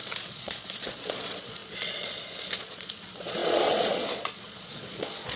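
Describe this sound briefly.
Light crinkling and crackling of the plastic film on a diamond-painting canvas as it is held and pressed flat by hand.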